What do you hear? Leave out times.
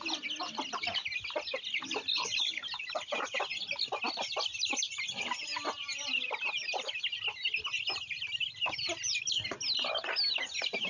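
Chickens clucking and small chicks peeping continuously as they feed on scattered rice, with many short sharp clicks throughout.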